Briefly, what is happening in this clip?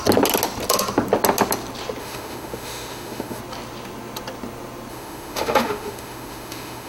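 Steel banding being tensioned and sealed with a hand strapping tool.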